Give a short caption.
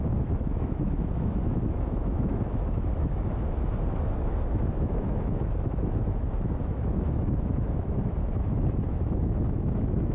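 Steady wind noise buffeting the microphone, low and even, over the rush of sea water from a sailing boat under way.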